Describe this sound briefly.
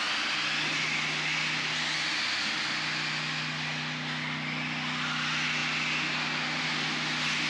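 Battery-powered RC cars racing on concrete, their electric motors whining up and down with the throttle over steady tyre noise, with a low hum that drops out and returns.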